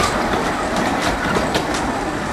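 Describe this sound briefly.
Narrow-gauge passenger carriages rolling past on the track, their wheels clicking over the rail joints.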